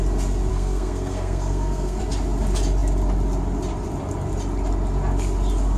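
Inside a passenger train coach as the train moves off slowly: a steady low hum and rumble, with a few faint clicks and rattles.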